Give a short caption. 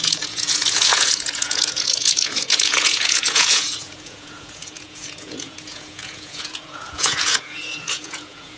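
Smartphone box packaging being handled.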